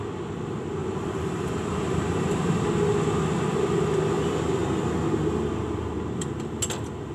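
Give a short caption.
Steady low mechanical rumble, like an engine or heavy vehicle running nearby.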